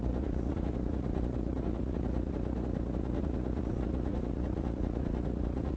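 Off-road race vehicle's engine idling steadily, heard from inside the open cab.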